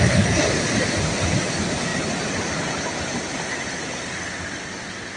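Sea waves breaking on a pebble beach: a wave crashes into surf near the start and its wash runs up the shore, the rushing noise fading slowly before the next wave begins to build.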